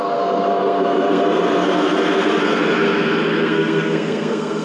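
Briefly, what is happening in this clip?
Dark ambient drone from an audiobook's intro soundtrack.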